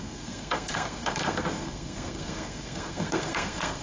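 Soaked willow rods rubbing and crackling as they are twisted together and drawn through the wicker weave of a basket border: scattered short crackles and rustles, a few more close together near the end.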